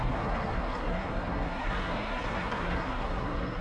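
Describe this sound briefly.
Road traffic: a vehicle passing close by.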